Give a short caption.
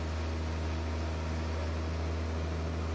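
A large vertical band saw runs steadily as a big log on its carriage is fed through the blade. It makes a loud, constant low hum with a regular pulsing beat.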